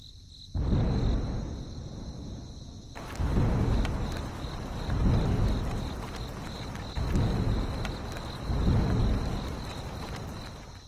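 Rain falling. It starts lightly about half a second in, grows heavier about three seconds in with low rumbling swells every couple of seconds, and eases off near the end. Under it runs a steady high chirring.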